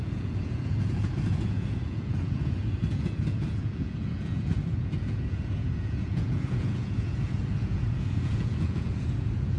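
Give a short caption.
Double-stack intermodal freight train's container cars rolling past: a steady rumble of steel wheels on rail.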